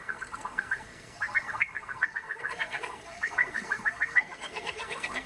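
A fast run of short, high-pitched squeaky cries, several a second, breaking off briefly about half a second in and again about two seconds in.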